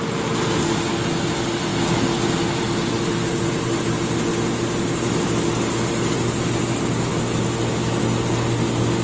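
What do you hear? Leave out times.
Engine running steadily.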